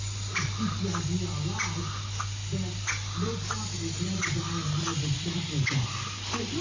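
Model beam engine running slowly on compressed air, a sharp click about every second and a quarter as it turns over.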